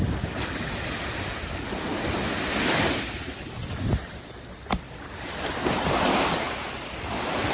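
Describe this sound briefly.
Small sea waves washing up onto a sandy beach and drawing back.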